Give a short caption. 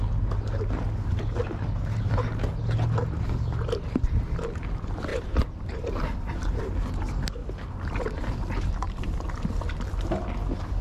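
Several horses crunching and chewing carrots: many short, sharp crunches and bites, irregular and overlapping, over a steady low rumble.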